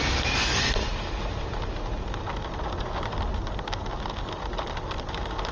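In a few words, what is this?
car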